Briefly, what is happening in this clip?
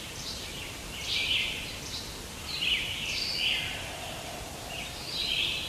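Small birds chirping.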